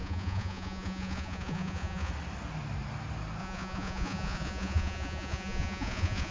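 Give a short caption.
Traffic on a rain-wet street: car tyres hiss on the wet road, swelling and fading as several cars pass, over a steady wash of rain and a low rumble.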